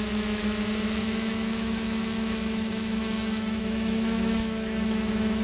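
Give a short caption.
Quadcopter drone's propellers and motors humming steadily, heard from the camera on the drone itself: one strong held pitch with a ladder of overtones, wavering slightly as the drone holds and shifts position.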